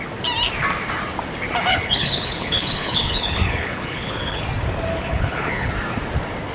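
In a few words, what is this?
waterfowl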